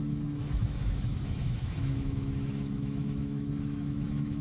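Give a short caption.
Beta RR 125's four-stroke single-cylinder engine, dB killer removed, running steadily under way.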